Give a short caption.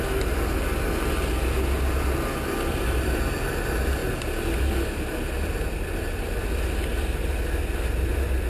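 Lifted pickup truck's engine running at low revs as it crawls over large rocks.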